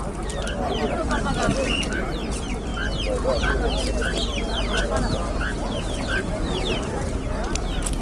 Benkovac, Benkovački sajam, Kroatien - living animals
The section of fowl, rabbits and dogs on the trade fair. Beside the sound of chicken, ducks, goose and songbirds you hear the strapping of adhesive tape, with which the cardboxes are closed, when an animal has been sold.
Croatia, 10 October 2013